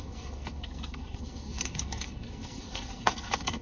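Close-up eating sounds of someone chewing a chicken sandwich: a scatter of small wet mouth clicks, over a steady low hum.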